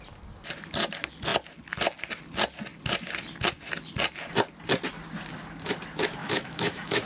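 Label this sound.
knife chopping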